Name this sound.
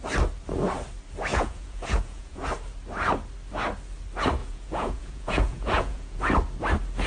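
footsteps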